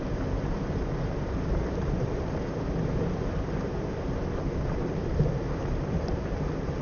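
Jeep driving along a dirt road: a steady low rumble of engine and tyres on dirt.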